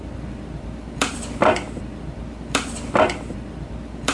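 Scissors snipping at a filled rubber balloon: three pairs of short, faint clicks, the pairs about a second and a half apart.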